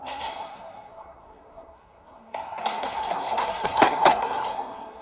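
Airsoft gunfire: about two and a half seconds in, a fast string of sharp pops and clicks starts, and two much louder, sharp shots from the close-at-hand airsoft pistol come about four seconds in, a third of a second apart.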